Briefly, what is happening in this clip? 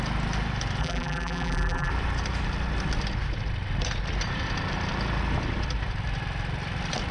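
Ride noise from a bike on a rough, unpaved dirt road: a steady low rumble with constant rattling clicks and crackles from the jolting over bumps.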